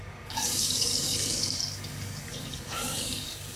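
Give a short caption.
Sliced onions sizzling in hot oil and butter in a pot.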